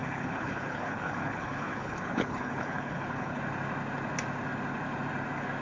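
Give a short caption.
Crane truck's engine running steadily.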